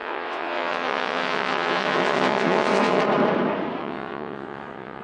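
F-16 fighter jet flying past: the engine noise swells to a peak about two to three seconds in, crackling at its loudest, then fades away.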